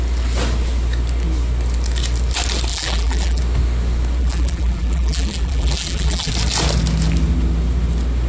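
Foil trading-card pack wrappers crinkling and cards being handled. Short sharp crackles come about two and a half seconds in and again around five and a half to six and a half seconds in, over a steady low hum.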